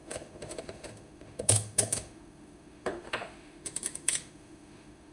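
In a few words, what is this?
lock cylinder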